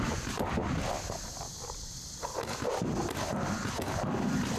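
Paintball markers firing rapid, irregular strings of shots, a quick series of sharp pops.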